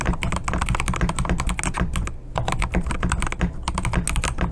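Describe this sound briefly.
Continuous fast typing on a Yunzii KC84 mechanical keyboard fitted with lubed Ajazz Peach switches, stock keycaps, band-aid-modded stock stabilisers and foam in the case: a dense, unbroken stream of keystrokes.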